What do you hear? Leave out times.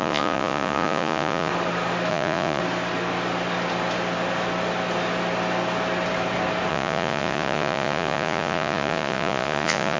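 Steady electrical motor hum, like a fan running, with a few faint clicks of a small metal tool scraping stuck old gasket off a small two-stroke carburetor.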